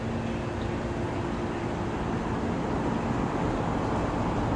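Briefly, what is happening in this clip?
Steady background hum and hiss.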